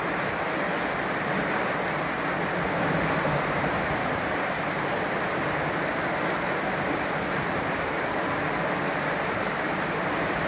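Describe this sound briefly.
River water rushing steadily over a rocky ledge, a small white-water chute pouring into a pool.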